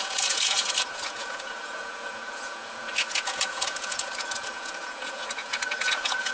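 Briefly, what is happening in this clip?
Thin plastic reflector sheet of an LED TV backlight crackling and rustling as it is handled and lifted, with scattered clicks in clusters. A faint steady hum of several tones sits underneath.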